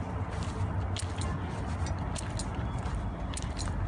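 Handling noise on a handheld phone microphone as it is moved about: a steady low rumble with a few scattered sharp clicks and crackles.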